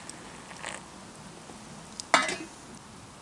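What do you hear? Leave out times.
Instant hot chocolate being made in an enamel mug.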